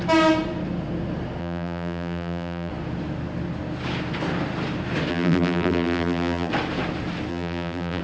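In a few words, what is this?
excavator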